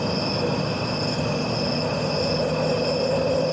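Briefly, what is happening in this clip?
Night insects, crickets, chirping.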